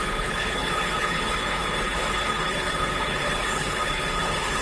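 CNC mill running as it cuts away part of a graphics card's circuit board: a steady machine whine made of several even tones, with no break or change.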